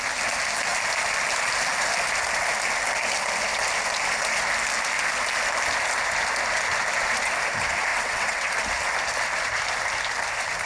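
Audience applauding steadily in a large hall: many people clapping at the end of a talk.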